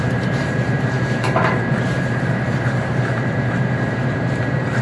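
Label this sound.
machine hum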